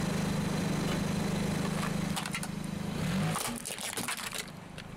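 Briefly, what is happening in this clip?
Hard plastic cracking and snapping as a car tyre rolls over and crushes a plastic toy car, with many sharp cracks over a loud low drone.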